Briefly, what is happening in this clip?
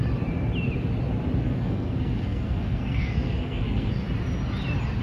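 Songbirds chirping a few times, short sweeping notes, over a steady low rumble.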